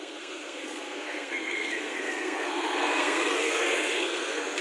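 A passing vehicle: a steady rushing noise swells to a peak a little past the middle and then fades. A bird chirps a few times in the first half.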